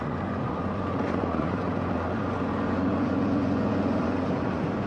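Single-cylinder Yamaha Ténéré 660 motorcycle engine running steadily while riding, under wind and road noise.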